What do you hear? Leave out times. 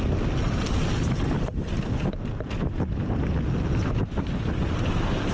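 Wind buffeting the microphone, a loud, steady rush heaviest in the low end, with a few brief dips.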